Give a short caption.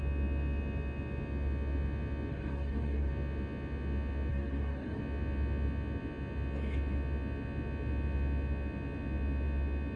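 Airbus A320 jet engines heard inside the cabin during the climb after takeoff: a steady drone made of several held tones over a rushing noise, with a low rumble that throbs in regular beats.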